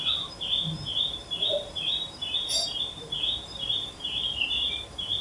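A bird chirping faintly, one short high note repeated about two or three times a second.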